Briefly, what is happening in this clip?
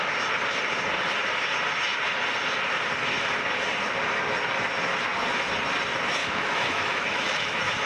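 A Boeing 737-300's twin CFM56-3 turbofan engines running at taxi power as the airliner taxis toward the listener.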